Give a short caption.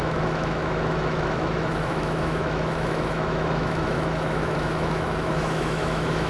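Scania Citywide LF articulated city bus idling at a standstill with a steady hum.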